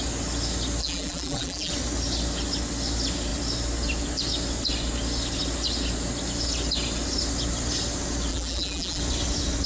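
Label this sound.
outdoor ambience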